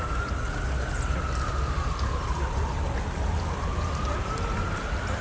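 Emergency-vehicle siren in a slow wail, its pitch sliding up and down about every four to five seconds, over a steady splash of fountain water and a low rumble.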